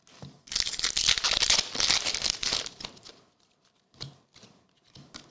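Foil trading-card pack wrapper crinkling and tearing as it is ripped open, for about two and a half seconds, followed by a few faint taps of cards being handled.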